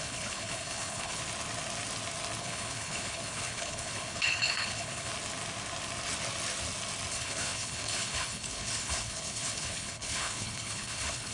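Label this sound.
frying food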